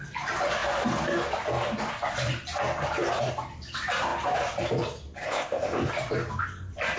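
Water sloshing and splashing in a glass aquarium as a hand scrubs the inside of the glass with a sponge, in repeated uneven strokes.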